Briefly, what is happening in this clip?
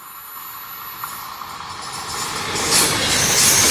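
Intercity train of coaches with a red DB Class 101 electric locomotive at the rear passing at speed.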